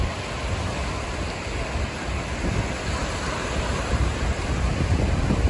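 Ocean surf: small waves breaking and washing in close by, a steady rushing noise, with wind rumbling on the microphone.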